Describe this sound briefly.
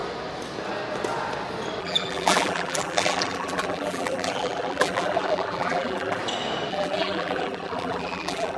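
Badminton doubles play: sharp racket strikes on the shuttlecock and players' footfalls on the court, scattered throughout, with indistinct voices in the hall.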